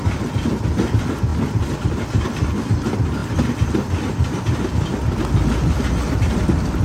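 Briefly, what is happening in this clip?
Stone jaw crusher working, its jaws cracking and grinding rock with a steady, rapid clatter of breaking stone and falling fragments.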